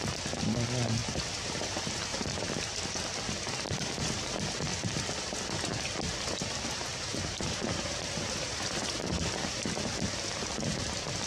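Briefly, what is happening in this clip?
Steady rain falling on forest foliage, many separate drops heard over a constant hiss.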